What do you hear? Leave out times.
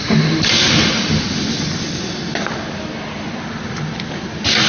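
Bread filling depositing machine running as it pipes filling through a row of nozzles, over a steady low hum.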